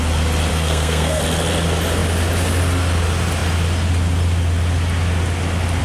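Heavily loaded diesel cargo truck straining up a steep bend, its engine labouring under the weight with a steady low drone, mixed with passing road traffic.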